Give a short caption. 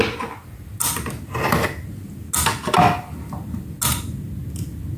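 Irregular clicks, taps and clatter of metal parts and wiring being handled while a load of 12 V car bulbs is hooked up to a homemade switching power supply.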